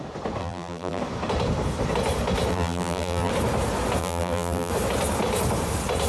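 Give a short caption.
Five-car Shiokaze electric limited express train running past close by, its wheels clicking over the rail joints.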